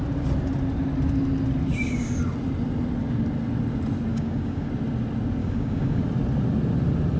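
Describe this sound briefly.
Pickup truck driving, heard from inside the cab: a steady low rumble of engine and road noise.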